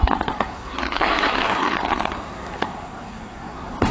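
Aerial firework shells bursting: a rapid run of sharp cracks from a cluster of small bursts, then a crackling hiss with a few scattered pops. A single loud bang about four seconds in, the loudest sound here, is followed by a low rumble.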